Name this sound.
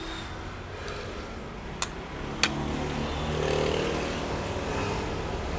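vehicle engine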